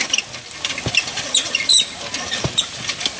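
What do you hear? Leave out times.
Tillers K2 ox-drawn ripper toolbar dragged through dry crop stubble: a steady run of crackles, clicks and rattles, with people's footsteps and voices.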